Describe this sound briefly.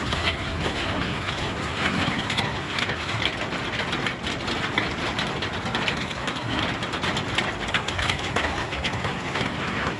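Hail falling with rain, a dense, steady patter of many small hits.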